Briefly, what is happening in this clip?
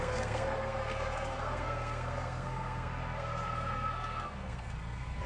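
Tractor diesel engine working under load as it drags a mounted disc plough through the soil, its pitch dropping and picking up again a few times.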